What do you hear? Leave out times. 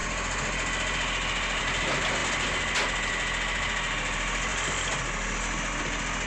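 Side-loading garbage truck's diesel engine running loud and steady at close range while its automated arm grips and lifts a wheelie bin.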